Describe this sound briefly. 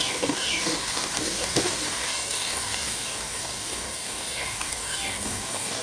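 Food frying in oil in a pan: a steady sizzle, with a spoon stirring and scraping the pan now and then. Birds chirp a few times in the background.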